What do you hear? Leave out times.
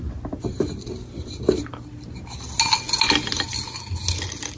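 Orchid stones and bark chips clinking and rattling against terracotta pots as the potting mix is handled: scattered small clicks and knocks, in a few bunches.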